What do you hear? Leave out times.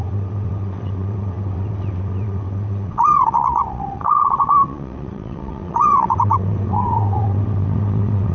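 Zebra dove cooing.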